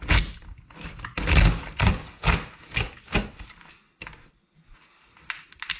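A cooked lobster's shell being cracked and prised apart by hand on a wooden chopping board: a run of sharp cracks and crunches with a few dull thuds, a short lull about three and a half seconds in, then another cluster of cracks.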